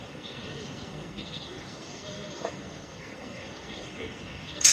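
Outdoor background noise with faint, scattered bird chirps, and one sharp crack near the end.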